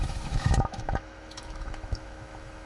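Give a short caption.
Underwater sound picked up through a homemade camera housing.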